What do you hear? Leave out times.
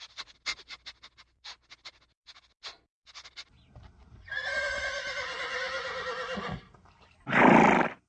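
A string of different animal sounds, one after another. First come scattered clicks.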